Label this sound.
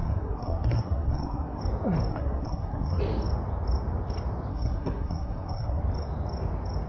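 cricket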